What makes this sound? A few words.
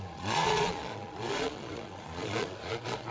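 monster truck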